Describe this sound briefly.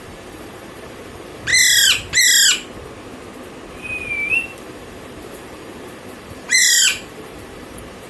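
A young Alexandrine parakeet calling.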